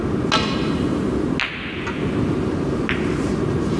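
Snooker balls clicking: three sharp clicks spaced roughly a second or more apart, the middle one loudest. These are the cue tip striking the cue ball, then the cue ball knocking into the reds, then a lighter ball contact.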